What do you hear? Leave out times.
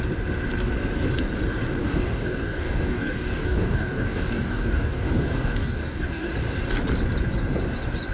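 Wind and tyre rumble on the microphone of a camera riding on a moving bicycle on an asphalt path, steady throughout.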